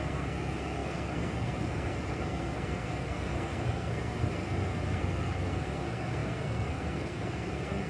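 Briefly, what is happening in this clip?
A vehicle engine idling: a steady low hum with faint traffic and street noise.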